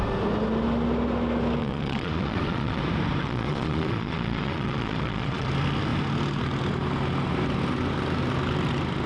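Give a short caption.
Big diesel tractor engines working hard under load while pulling a weight-transfer sled, running steadily with slow shifts in pitch.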